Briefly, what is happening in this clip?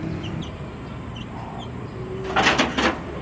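Chickens.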